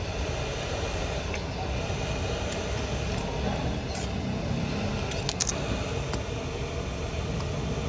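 Hot air rework gun blowing steadily, a constant rushing air noise, with a few light clicks of a metal pick chipping at the cracked back glass.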